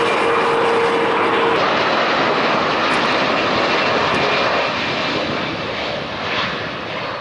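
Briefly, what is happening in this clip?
Airbus A330-200 airliner's twin jet engines on final approach, swelling in level as it comes close, with several engine whine tones sliding down in pitch as it passes. The jet noise stays loud.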